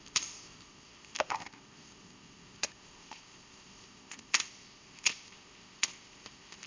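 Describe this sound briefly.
Cut logs knocking against each other as they are laid and stacked into a criss-cross log-cabin pile on the ground.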